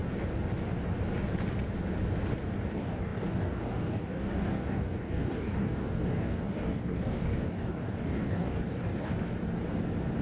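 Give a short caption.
Interior running sound of a Scania K280UB bus, with its 9.3-litre five-cylinder DC9 diesel and ZF Ecomat automatic gearbox: a steady rumble of engine, drivetrain and road noise.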